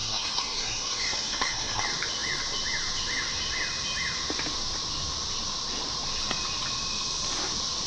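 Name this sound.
insect chorus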